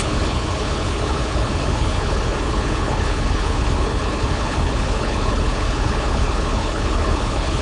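Mercedes W124's electric auxiliary cooling fans running on high speed in front of the AC condenser, a steady rush of air over the running engine. The fans were switched to high speed by hand because the car's own high-speed trigger does not work. A single click comes near the start.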